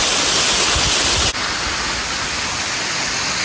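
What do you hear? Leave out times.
Rushing water of a small mountain creek and its waterfall, a steady wash.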